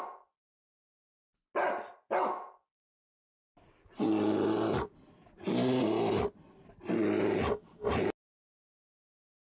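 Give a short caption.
A string of separate animal calls cut together, with sudden silences between them.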